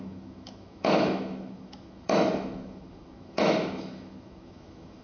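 A knife cutting the excess lead off a pressed airgun pellet in a steel press die: four sharp clicks about a second and a half apart, each ringing out briefly, as the blade goes through the soft lead and strikes the die.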